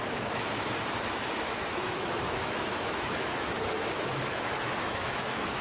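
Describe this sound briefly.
Indoor swimming pool ambience: a steady, even wash of water noise from the pool.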